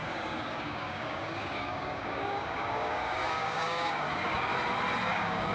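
A pack of stock race cars running on a short oval, several engines sounding at once, their pitch climbing steadily.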